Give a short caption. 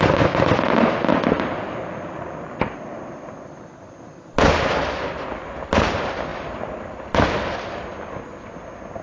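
Aerial fireworks shells bursting overhead.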